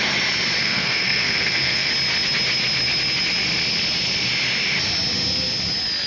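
Gas-turbine pulling tractor running stationary with a steady high whine over a rushing exhaust. A lower whine drops out about four and a half seconds in, and the main whine starts to fall in pitch near the end.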